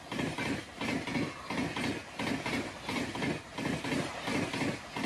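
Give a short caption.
Indian Railways express coaches passing close by at speed, their wheels clattering rhythmically over the rail joints.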